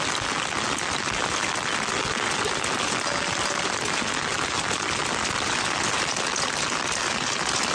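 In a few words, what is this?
rain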